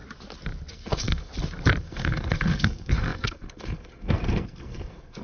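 Footsteps walking on a dirt track, heard through a body-worn action camera as a run of dull thumps.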